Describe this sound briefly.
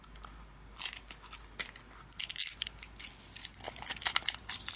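Thin plastic seal being cut and peeled off a plastic push-up candy tube: scattered clicks and crinkles.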